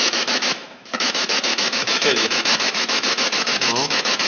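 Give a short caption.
Loud radio static from a ghost-box device, played through a small JBL portable speaker.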